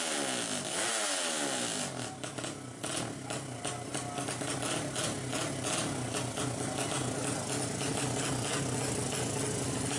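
Bored-up drag-race motorcycle engine revving in quick blips, its pitch rising and falling twice in the first two seconds, then running steadily with a fast, irregular crackle over the engine note.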